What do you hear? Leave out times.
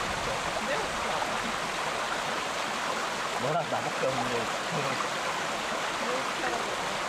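Creek water running over rocks, a steady rushing hiss.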